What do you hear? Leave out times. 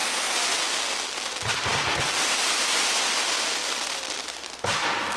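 Ground-level pyrotechnic special effects going off in a dense crackling, hissing barrage.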